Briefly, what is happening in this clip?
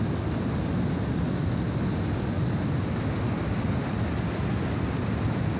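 Niagara Falls roaring: a loud, steady rush of falling water that does not let up, deepest in the low range.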